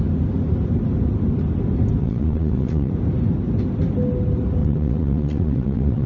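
Airbus A321-200 airliner cabin in flight: a loud, steady rumble of the jet engines and airflow, heard from a window seat over the wing. A short, faint whine sounds about four seconds in.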